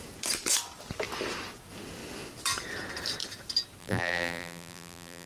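Spring-loaded solder sucker (desoldering pump) being cocked and fired to suck solder off wire joints: several sharp clicks and snaps, the strongest a snap with a thump a little after three and a half seconds in.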